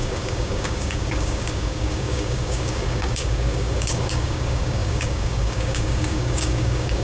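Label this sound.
paper handling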